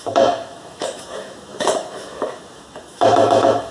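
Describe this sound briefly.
Small cartons of cream being handled, torn open and squeezed out over a blender jar: a string of crinkling, crunching noises with scattered clicks.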